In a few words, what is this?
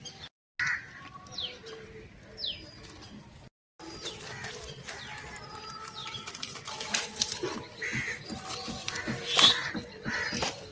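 animal calls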